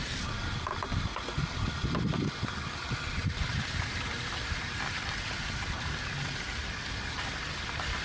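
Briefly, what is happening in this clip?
Wet scrubbing on a car's alloy wheel: a detailing brush and a wash mitt rub over the soapy spokes.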